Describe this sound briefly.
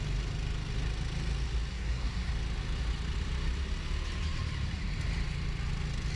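Go-kart engine running under way, heard from on board the kart: a loud, steady low drone whose pitch slowly rises and falls as the kart speeds up and slows.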